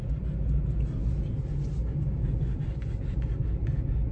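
Steady low rumble of a car driving, heard from inside the cabin: engine and tyre noise on the road from a Hyundai Grand i10 converted to run on CNG.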